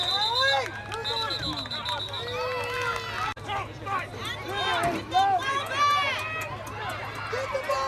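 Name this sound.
crowd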